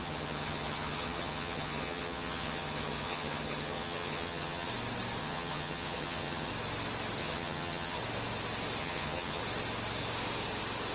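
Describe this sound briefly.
Small engine driving a homemade bandsaw mill, running steadily under load as the blade saws through a black walnut log.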